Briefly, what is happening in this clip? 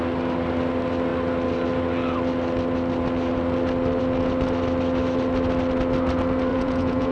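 Motorboat engine running steadily at cruising speed, with the rush of wind and water over the hull.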